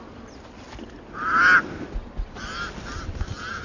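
Pied crows cawing in alarm: one long caw about one and a half seconds in, then a run of shorter caws.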